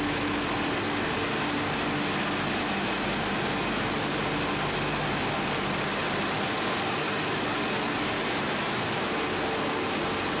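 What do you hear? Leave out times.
Olive mill machinery running: electric motors, conveyors and the olive washer make a loud, steady din.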